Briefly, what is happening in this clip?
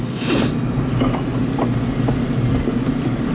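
Irregular metallic clinks and knocks as a Follett ice machine's auger and bearing housing are handled and fitted into the evaporator, over a steady low hum.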